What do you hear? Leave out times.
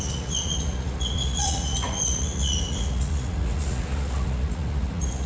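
A pit-bull-type dog whining in a rapid run of short, high-pitched squeaks.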